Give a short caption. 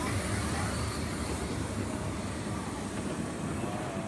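Ride-on miniature live-steam railway train running along the track, a steady rumble of the cars rolling on the rails, heard from aboard.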